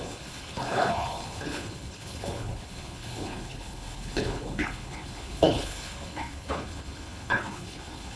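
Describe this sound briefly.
Wooden spatula stirring and scraping okra in a wok, with irregular knocks against the pan over a low sizzle of frying.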